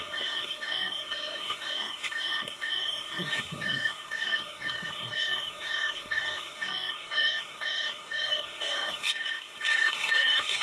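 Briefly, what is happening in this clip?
Audi A4 door-open warning chime beeping repeatedly at an even pace, warning that the ignition is still on with the driver's door open.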